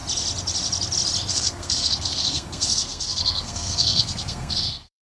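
Nestling birds begging at a feeding: rapid, high chattering calls in about nine short bouts. The sound cuts off suddenly about four and a half seconds in.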